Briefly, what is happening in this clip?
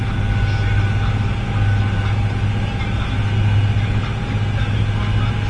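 Fendt 516 tractor's four-cylinder diesel engine running at a steady speed while driving on the road, heard from inside the cab as a steady low drone with a faint whine over it.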